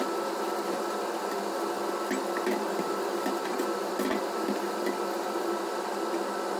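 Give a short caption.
A machine's steady hum with a constant low tone.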